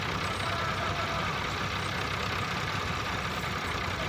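Diesel tractor engines idling steadily, an even low rumble with no revving.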